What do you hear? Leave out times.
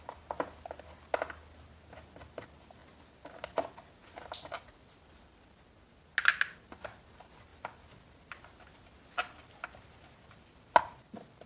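Scattered plastic clicks and knocks as the red plastic top cover of a Shindaiwa 490 chainsaw is handled, set onto the saw and fastened down.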